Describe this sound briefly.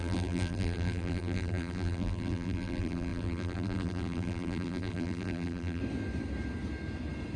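Freight cars of a CN manifest train rolling past at a grade crossing.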